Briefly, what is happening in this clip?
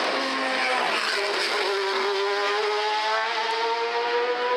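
Mitsubishi Lancer Evolution rally car's engine at full throttle.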